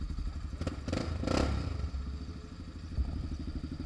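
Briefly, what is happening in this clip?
Motorcycle engine idling with an even, pulsing beat.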